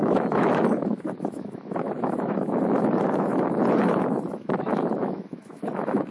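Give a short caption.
Wind buffeting an outdoor camera microphone: loud rumbling noise that swells and dips in uneven gusts, with a few faint clicks.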